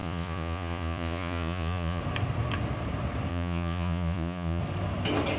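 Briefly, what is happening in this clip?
Medu vadas frying in a large kadhai of hot oil over a steady low rumble, with a few sharp metallic clinks and a scrape of the metal skimmer against the pan.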